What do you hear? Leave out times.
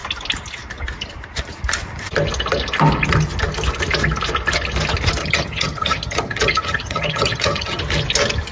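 Coolant trickling and dripping as it drains out of a Ford GPW jeep's engine block.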